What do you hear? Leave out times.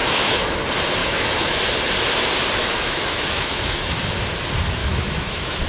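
A large pile of burning matches: the flames make a steady rushing hiss that eases off slightly as the fire dies down.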